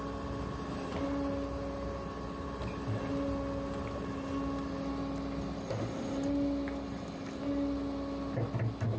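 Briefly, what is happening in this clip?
Menzi Muck M535 spider excavator's diesel engine running steadily.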